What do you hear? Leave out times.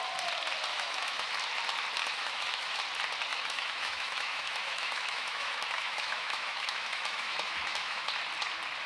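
An audience applauds.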